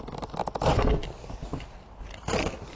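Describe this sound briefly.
Cardboard box being torn and pulled open and its polystyrene packing shifted, in three short scraping, crackling bursts.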